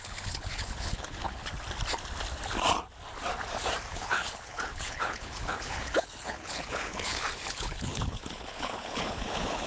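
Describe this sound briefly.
Dogs running and splashing through shallow water at the shoreline, with a few brief dog noises, over a steady rushing background.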